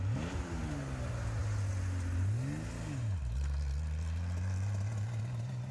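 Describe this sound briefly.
Classic Porsche 911 rally car's air-cooled flat-six driving past close by, getting louder as it approaches.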